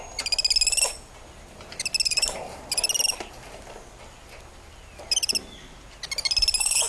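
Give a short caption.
Spider monkeys calling.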